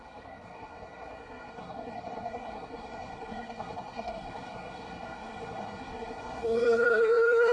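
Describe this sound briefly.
Ffestiniog Railway narrow-gauge steam train, Blanche piloting the Double Fairlie James Spooner, drawing near and passing.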